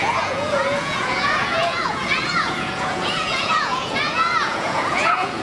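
Many children shouting and squealing at once, their high voices rising and falling in pitch.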